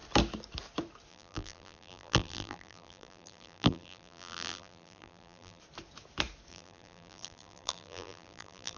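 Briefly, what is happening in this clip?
A person eating cereal with a spoon close to a phone microphone.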